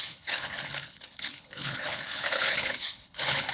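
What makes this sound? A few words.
gravel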